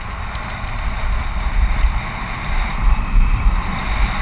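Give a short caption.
Wind buffeting a helmet-mounted camera's microphone on a mountain bike riding fast, with the hiss of tyres rolling over gravel, grass and dirt trail and scattered sharp knocks from bumps.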